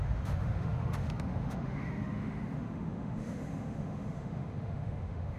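Steady low rumbling noise, fading slightly, with a few faint clicks and two brief high-pitched tones, one about one and a half seconds in and one near the end.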